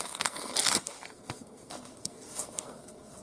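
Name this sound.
card pack wrapper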